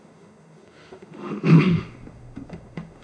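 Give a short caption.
Small RC crawler parts being handled on a workbench: scattered light clicks and knocks.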